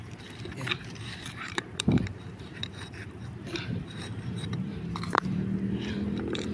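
Concrete paving brick being pried loose with a screwdriver and lifted out of its sand bed: scraping, gritty rubbing and sharp clicks of brick and metal. From about halfway a steady engine hum comes in underneath.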